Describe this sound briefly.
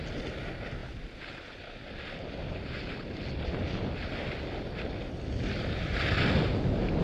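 Wind rushing over a helmet camera's microphone while moving down a snowy slope.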